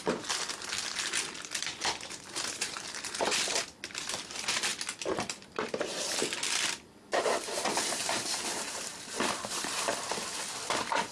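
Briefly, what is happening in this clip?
Plastic bags and sleeves crinkling and rustling as antennas are handled and unwrapped, with light taps and clicks as pieces are set down on the table.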